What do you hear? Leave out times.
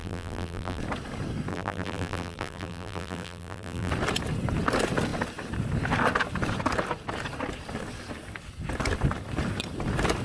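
Mountain bike descending dirt singletrack: a rough rush of tyres on dirt and loose stones, with frequent clatter and knocks from the bike as it rides over the bumps, rising and falling with the terrain.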